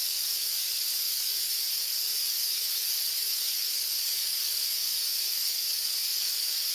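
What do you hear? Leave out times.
Compressed air blowing out of the open drain valve on the bottom of a 20-gallon air compressor tank, a loud, steady high hiss as it sprays out the water that has condensed in the tank.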